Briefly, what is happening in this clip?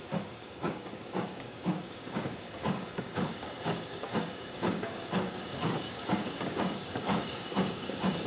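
BR Standard Class 5 steam locomotive 73082 Camelot working a train.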